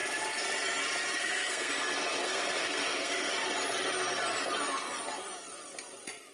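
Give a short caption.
Electric stand mixer running at high speed, its paddle beating butter in a stainless steel bowl: creaming the butter until light and fluffy.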